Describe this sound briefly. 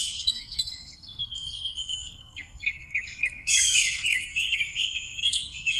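Several wild songbirds chirping and singing over one another.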